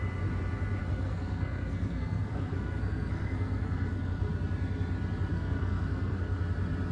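A trawler's machinery running steadily: a loud, unchanging low drone with a faint high whine above it.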